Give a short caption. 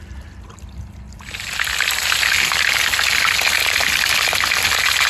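Zander pieces frying in hot oil in a wide pan, sizzling with dense crackles.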